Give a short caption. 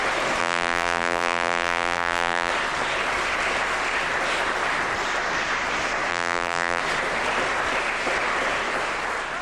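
Audience applauding steadily after the final note of the double-bass quartet.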